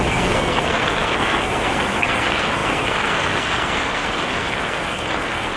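Wind rushing over the microphone with road noise from a moving motorcycle: a steady hiss and rumble with no clear engine note, easing slightly over the seconds.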